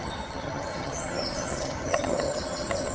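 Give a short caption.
Outdoor ambience: small birds chirping and calling again and again over a steady low rumble.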